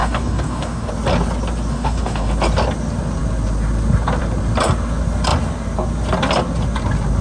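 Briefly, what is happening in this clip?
JCB backhoe loader's diesel engine running steadily while digging, with many sharp clanks and knocks of the bucket and arm against rock and soil.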